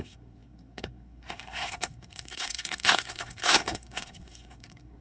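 Foil wrapper of a trading-card pack being torn open and crinkling, a dense crackle of about three seconds that is loudest shortly before it stops. A couple of light clicks come first.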